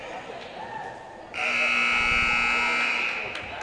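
Basketball scoreboard buzzer sounding once, a steady harsh tone lasting about a second and a half, starting abruptly about one and a half seconds in over low gym background noise.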